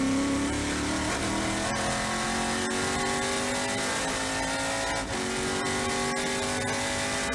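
TA2 race car's V8 heard from inside the cockpit, pulling at full throttle down a straight. The pitch rises steadily and is broken by upshifts, the clearest one just past four and a half seconds in.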